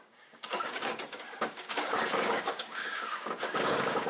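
Two-stroke single-stage snowblower engine being cranked in the cold, turning over with a dense, irregular clatter for about four seconds but not catching. The owner suspects a blocked carburetor or the cold.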